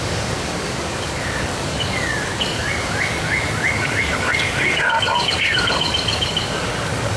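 Woodland birds singing: a run of quick down-slurred chirps, then a fast high trill, with a louder, lower call about two-thirds of the way through.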